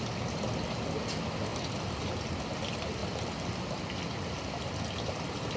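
Steady rain with water running and pouring: an even hiss with scattered drips.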